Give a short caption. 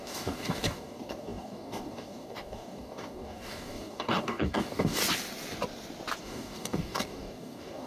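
Hand tools handled on a workbench: faint clicks and scratches as a marking knife and sliding bevel mark out a pine board.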